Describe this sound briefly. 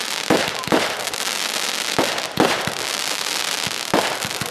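A 'Crescendo' 1.3G consumer firework cake firing shot after shot.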